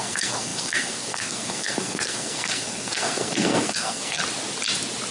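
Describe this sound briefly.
Boston terrier chewing a walnut and smacking her lips.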